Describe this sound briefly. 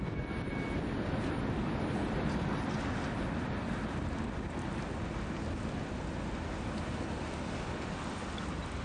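Freight train cars rolling past over a grade crossing, a loud rumble with wheels clacking over the rail joints.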